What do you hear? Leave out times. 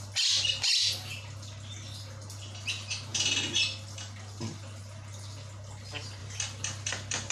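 Javan myna (jalak kebo) calling in a varied string of harsh squawks and chatter.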